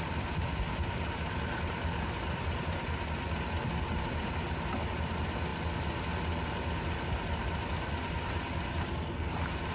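Pickup truck engine idling steadily, with a faint steady whine on top.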